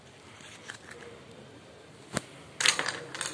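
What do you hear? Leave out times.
Small plastic erasers and sharpeners clicking and knocking as they are handled and dropped into a cardboard box: a few separate light clicks.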